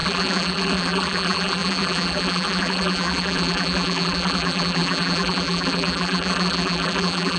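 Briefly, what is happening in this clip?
Motor and propeller of a radio-controlled FPV aircraft, heard through its onboard camera in flight: a steady hum at an unchanging pitch with a thin high whine above it, at constant throttle.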